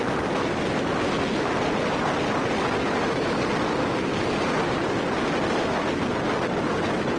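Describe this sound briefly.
Steady road and wind noise from a car driving at speed: an even rushing sound with no breaks or distinct events.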